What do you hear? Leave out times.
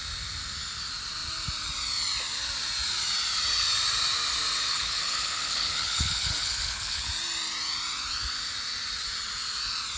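Small quadcopter drone's propellers whining, the pitch swooping down and back up several times as it changes speed in flight.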